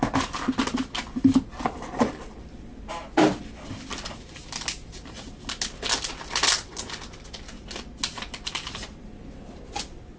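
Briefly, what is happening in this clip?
Hands handling a box of trading cards and a foil card pack: light rustles, clicks and crinkling of the foil wrapper.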